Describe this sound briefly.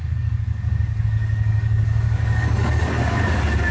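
EMD A class diesel locomotive working under power, its low engine drone growing steadily louder as it approaches.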